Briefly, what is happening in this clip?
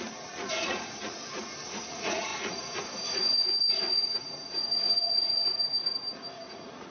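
Narrow-gauge steam locomotive and its open passenger cars rolling past on a tight curve.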